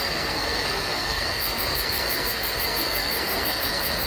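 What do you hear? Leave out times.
Steady chorus of calling insects: a continuous high trill layered with a very fast, very high pulsing.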